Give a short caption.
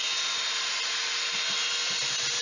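Electric drill fitted with a paint-mixer paddle, running steadily with a constant whine as it churns a pot of thick haleem: the ghotna step that blends the cooked wheat, lentils and meat into a smooth, stringy paste.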